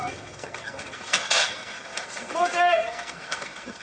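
Metal frame and legs of a marquee tent clanking and scraping as the tent is lifted and moved on its poles. A short voice call comes in between two and three seconds in.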